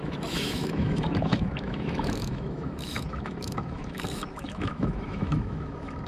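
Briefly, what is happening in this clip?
Sea water sloshing and lapping against a kayak's hull, with wind on the microphone and a few small knocks.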